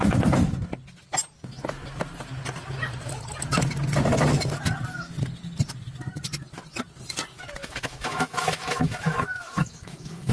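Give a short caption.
Hands-on repair work on a threshing machine.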